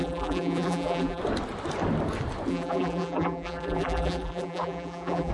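Wind buffeting the microphone over choppy water beside a small boat, with scattered sharp clicks and knocks; the loudest knock comes a little past halfway.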